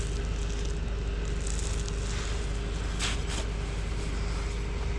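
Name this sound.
background hum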